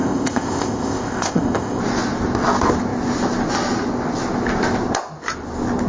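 Plastic back cover of a small portable media player being worked off by hand: scattered clicks and light plastic rubbing, the loudest click about five seconds in as the cover comes free, over a faint steady hum.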